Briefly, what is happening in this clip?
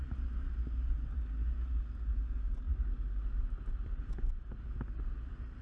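Beta 300RR two-stroke dirt bike engine being ridden on a trail, revving up and down.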